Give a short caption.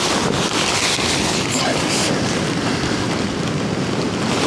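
Strong, gusty wind buffeting the microphone, with tent fabric rustling as it is handled.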